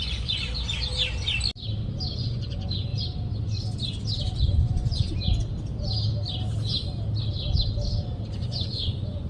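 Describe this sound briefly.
Small birds chirping continuously.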